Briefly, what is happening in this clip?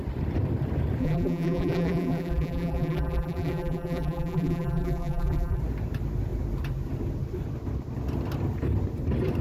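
A vehicle driving slowly over a concrete road, heard from inside the cab: a steady low engine hum and road noise, with a few knocks from bumps along the way.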